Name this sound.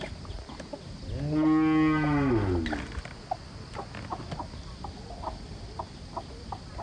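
cow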